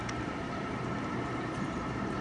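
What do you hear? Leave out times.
Steady bubbling of an aquarium air stone, with an air pump's faint steady hum and a few scattered small pops.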